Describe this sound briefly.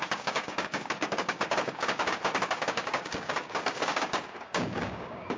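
Traca, a long chain of firecrackers lighting the falla for its burning, going off in a rapid, dense rattle of bangs.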